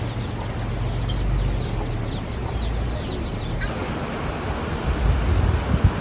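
Outdoor street ambience: small birds chirping in quick short falling calls over a low steady hum. About four seconds in the sound changes abruptly to wind rushing and buffeting the microphone in gusts.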